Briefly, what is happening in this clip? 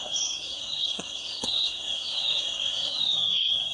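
A pet rat's ultrasonic distress calls heard through a Magenta Bat4 heterodyne bat detector tuned to about 20 kHz: a string of short falling whistles in clusters over the detector's steady hiss. A 20 kHz call like this usually indicates distress, here a rat being bullied by a cagemate.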